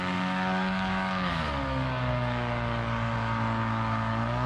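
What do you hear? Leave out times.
A car engine held at high revs.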